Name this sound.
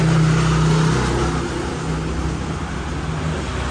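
road traffic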